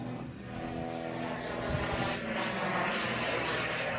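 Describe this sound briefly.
Model jet's P180 gas turbine in flight, a steady whine that swells and fades as the jet flies its circuit.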